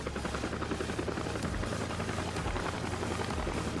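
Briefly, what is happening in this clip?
Helicopter rotor chop, the blades beating in a rapid, steady rhythm with a low steady hum underneath.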